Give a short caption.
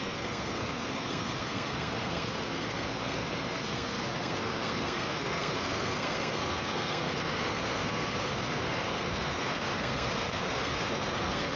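Heavy rain pouring down steadily: an even hiss of falling water on the yard, trees and wooden deck.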